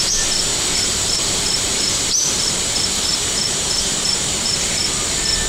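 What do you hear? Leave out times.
Insects calling: a steady high-pitched buzz carrying a fast, even pulse.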